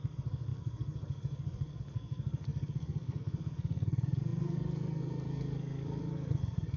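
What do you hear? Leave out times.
A small engine idling.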